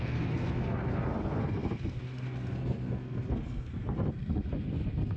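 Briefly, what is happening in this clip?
An engine running steadily under wind buffeting the microphone.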